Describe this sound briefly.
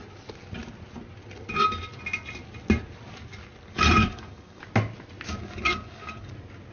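Copper plates in a plastic holder being set down into a ceramic crock pot insert onto aluminum mesh: scattered light knocks and clinks.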